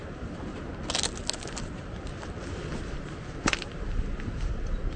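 Irregular footsteps with sharp clicks and crunches: a short cluster about a second in and a single click about three and a half seconds in. They sit over steady outdoor background noise, with a low rumble rising near the end.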